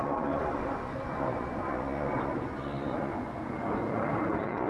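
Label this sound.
engine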